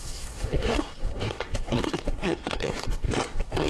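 A person chewing a mouthful of chunky crushed ice: a quick run of crisp, irregular crunches.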